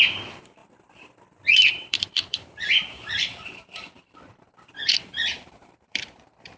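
Flathead screwdriver stirring wet plaster of paris and sand in a plastic cup: short scraping squeaks, with a quick run of sharp taps against the cup a little past one and a half seconds in.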